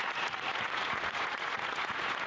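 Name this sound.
applause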